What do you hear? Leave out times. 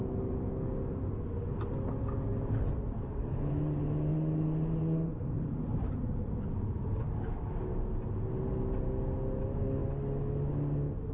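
Inside the cabin, a tuned VW Golf 7.5 GTI Performance's 2.0-litre turbocharged four-cylinder (EA888.3) engine pulls hard on track.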